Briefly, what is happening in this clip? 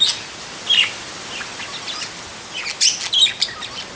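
Small parrots chirping and squawking in many quick, overlapping high calls.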